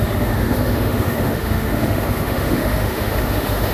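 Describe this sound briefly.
Vintage tractor engine running steadily as it pulls a plough through the furrow, growing gradually louder as it draws closer.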